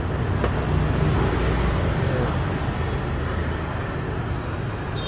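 Steady road-traffic rumble, with one sharp click less than a second in.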